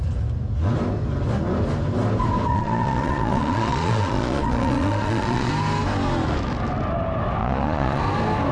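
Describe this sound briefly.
Drift car engine running steadily at low revs.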